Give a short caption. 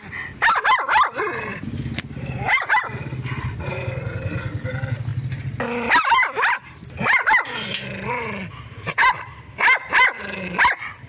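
Small shaggy white dog barking fiercely over and over in short sharp barks.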